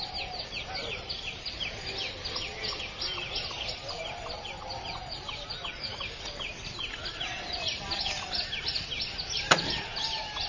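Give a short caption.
Outdoor ambience: a rapid series of short high bird chirps for most of the time, with faint low clucking calls.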